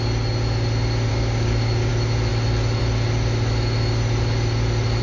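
Caterpillar 966H wheel loader's C11 diesel engine running steadily at high idle, about 2,270 rpm, with a steady low hum, together with its hydraulically driven cooling fan, while the fan's maximum speed is being calibrated.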